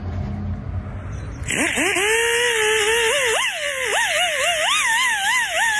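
Right-angle die grinder with an abrasive wheel starting up about one and a half seconds in, after a low steady hum, its whine rising as it spins up and then wavering in pitch with a hiss as it is pressed against a rusty mower idler-arm pivot bolt to clean off the rust.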